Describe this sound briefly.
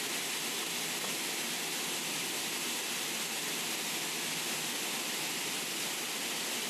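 Steady rushing air from an indoor shooting range's ventilation system, an even noise that holds at one level throughout with no shots or clicks.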